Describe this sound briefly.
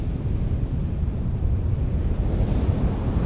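Sea surf breaking on a sandy beach, with wind rumbling on the microphone.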